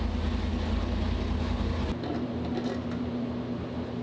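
540-cubic-inch big-block Chevrolet V8 running steadily on its first start-up. About two seconds in, the sound changes abruptly and the deep low rumble drops away, leaving a lighter steady engine tone.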